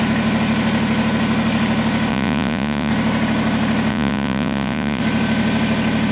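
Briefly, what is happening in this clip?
Kubota BX23S tractor's three-cylinder diesel engine running steadily.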